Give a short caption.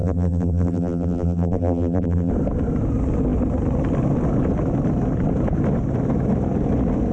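Motorcycle engine running under load on a dirt trail.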